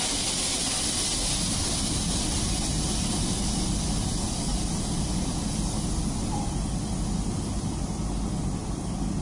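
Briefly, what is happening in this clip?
SNCB class 27 electric locomotive running as it draws M5 double-deck coaches slowly away, its noise fading.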